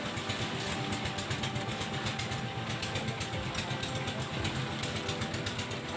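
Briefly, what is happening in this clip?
Engine-driven drum concrete mixer running steadily, its engine beating fast and evenly while the drum turns.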